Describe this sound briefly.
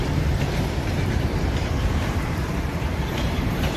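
Passenger coaches rolling slowly into a station.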